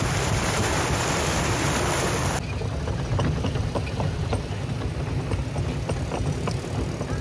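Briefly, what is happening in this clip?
Wind rumbling on the microphone.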